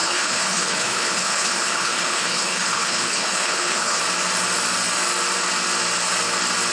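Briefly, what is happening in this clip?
Narrow bench belt sander running steadily with a metal tool held against the belt, grinding it and throwing sparks; a continuous even whir with a gritty grinding hiss.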